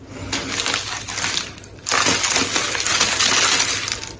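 Clear plastic wrapping crinkling as a long wrapped package is handled, faint at first and louder and denser from about two seconds in.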